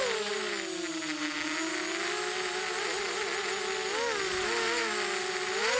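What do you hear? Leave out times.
ZMR250 FPV racing quadcopter's brushless motors and 5x4 HQProp propellers whining, the pitch rising and falling again and again with the throttle, heard from the onboard camera.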